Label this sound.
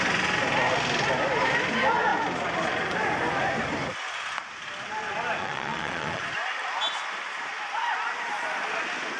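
crowd chatter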